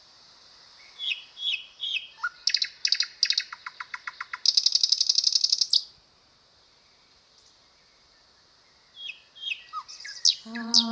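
A songbird singing two phrases of high chirps and rapid trills. The first phrase starts about a second in and lasts some five seconds, ending in a fast buzzy trill. The second begins near the end. In the last second a voice starts a held, chanted note.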